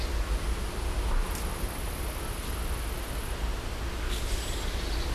Am Adelsberg, Bad Berka, Germany - Quiet spaces beneath Paulinenturm Bad Berka with soft breezes.
Best listening with headphones on low volume.
A relaxed atmosphere with soft breezes, rustling leaves, prominent sound of birds, and distant vehicle drones.
This location is beneath a tourist attraction "Paulinenturm".The Paulinenturm is an observation tower of the city of Bad Berka. It is located on the 416 metre high Adelsberg on the eastern edge of the city, about 150 metres above the valley bottom of the Ilm.
Recording and monitoring gear: Zoom F4 Field Recorder, LOM MikroUsi Pro, Beyerdynamic DT 770 PRO/ DT 1990 PRO.
Landkreis Weimarer Land, Thüringen, Deutschland